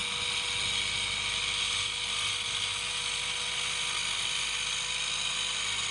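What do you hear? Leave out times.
TACKLIFE 5.8-amp mini circular saw starting up and cutting through a wooden board.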